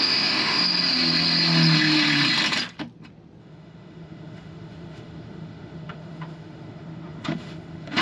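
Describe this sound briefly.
Cordless drill boring a hole into the trailer's steel frame in three runs.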